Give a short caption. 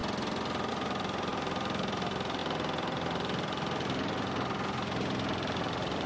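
A boat engine idling steadily.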